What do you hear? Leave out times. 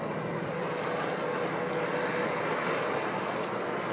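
Wind gusting on the microphone over the wash and splash of choppy river water.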